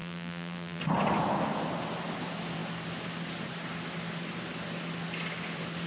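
A single sharp knock about a second in, fading away over about half a second, against a steady hiss of wind noise and a faint low hum.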